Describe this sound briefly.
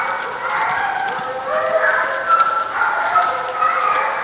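A pack of hounds running a deer drive and baying.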